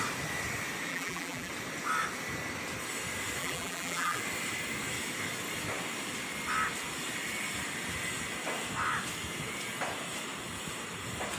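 Steady background rumble of distant traffic, with a short faint chirp repeating about every two seconds.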